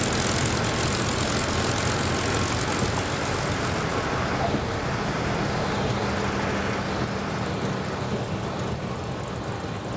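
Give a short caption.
Cockpit sound of a P-51D Mustang's Packard Merlin V12 at low power, with rushing air, during the landing and three-point touchdown.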